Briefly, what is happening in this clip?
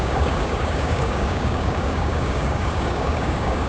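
Shallow creek pouring over the edge of a low concrete slab: a steady, unbroken rush of white water.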